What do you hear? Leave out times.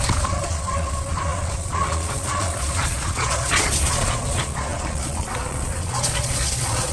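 American Bully dogs panting hard while they chase and wrestle, with many short scuffling clicks from their paws on dry leaves and pine needles.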